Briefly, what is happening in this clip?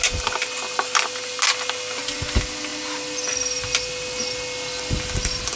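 Scattered light taps and scratches of wood strips and sandpaper being handled and pressed on a wooden workbench.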